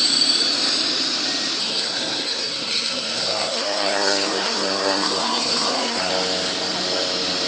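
Bell 206 JetRanger helicopter starting up, its Allison 250 turboshaft running with the main rotor turning: a steady high-pitched turbine whine over a loud rushing noise. About halfway in, a lower droning hum with several tones joins and dips slightly in pitch.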